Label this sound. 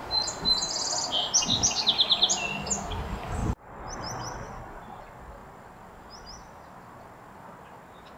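bird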